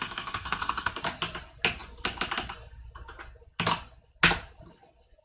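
Typing on a computer keyboard: a fast run of key clicks for about two seconds, thinning into short bursts, then a few single, louder key presses spaced out near the end.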